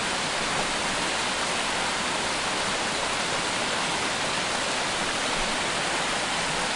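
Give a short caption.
Woodland birds chirping, with a few sharp knocks.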